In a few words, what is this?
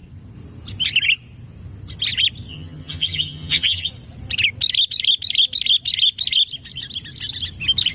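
bulbul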